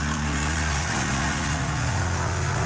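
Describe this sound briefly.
A few knocks.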